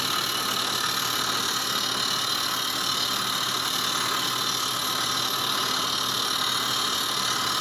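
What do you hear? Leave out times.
Ranger 700 crawler rock drill rig drilling into rock: a loud, steady mechanical din from the rig's engine and drill.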